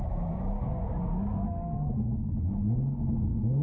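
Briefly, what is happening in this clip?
Drift car's engine at high revs, its pitch repeatedly climbing under throttle and dropping off, over a steady rushing noise.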